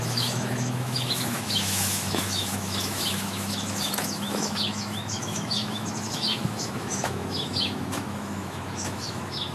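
Small birds chirping and singing in short repeated calls, over an even outdoor hiss and a faint low steady hum that fades out near the end. A few faint clicks are scattered through it.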